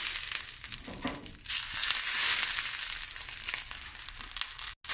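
Slices of spiced beef sizzling in hot oil as they are laid one by one into a stainless steel frying pan. The sizzle grows louder about two seconds in, and the sound cuts out for a moment near the end.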